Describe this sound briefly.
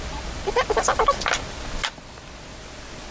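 Small wooden blocks and a plastic glue bottle handled on a 6 mm MDF panel.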